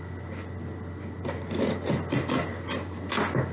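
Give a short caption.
Packaging being handled: a cardboard box and gift bags are moved and opened, giving irregular knocks, taps and rustles, about fifteen of them.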